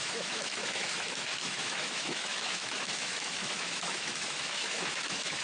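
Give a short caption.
Marble-sized hail and rain coming down on a wooden deck: a steady hiss of rain dotted with many sharp ticks of hailstones striking.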